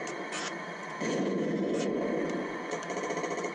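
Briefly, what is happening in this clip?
Built-in sound unit of a Tamiya 1/16 RC M551 Sheridan tank playing through its small speaker: a steady engine-idle effect.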